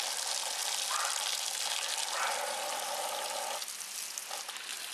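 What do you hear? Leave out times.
Water from a garden hose gushing.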